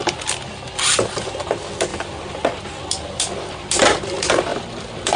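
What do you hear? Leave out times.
Two Beyblade Burst tops, a 3D-printed custom bey and Venom Diabolos, spinning and clashing in a plastic stadium: a steady whir broken by rapid, irregular sharp clicks of plastic striking plastic.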